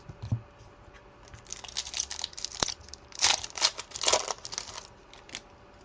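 Trading card pack wrapper being torn open and crinkled by hand in a run of short rips and rustles, loudest in the middle, after a soft thump about half a second in.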